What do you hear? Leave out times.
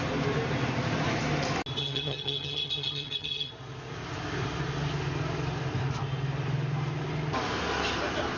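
Roadside street noise.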